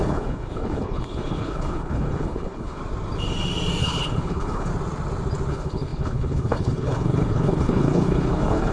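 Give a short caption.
KTM RC 200's single-cylinder engine running as the bike is ridden at low speed, its pitch rising and falling several times as it speeds up and eases off.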